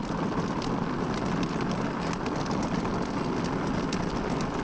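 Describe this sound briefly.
Drift trike rolling over rough asphalt at speed, with a steady crackling road rumble and wind noise on the mounted microphone.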